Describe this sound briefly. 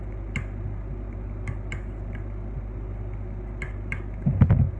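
Steady low hum of kitchen equipment, with scattered knocks and taps from a cake.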